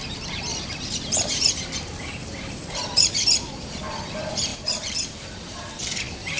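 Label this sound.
bird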